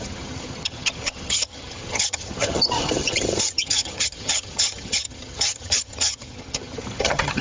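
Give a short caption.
Long spark plug socket and ratchet being worked in a spark plug well: scattered metal clicks and knocks.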